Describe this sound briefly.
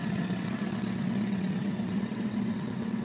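2004 Kawasaki ZX-10R's inline-four engine idling steadily.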